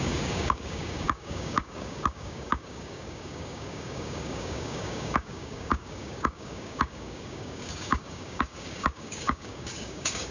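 A hatchet chopping down into the top of an upright stick of hardwood firewood on a log block: thirteen sharp knocks in three runs of four or five, about two a second. The wood is hard and is not splitting.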